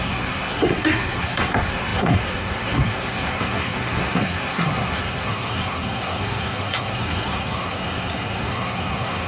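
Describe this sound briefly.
Steady hiss of rain.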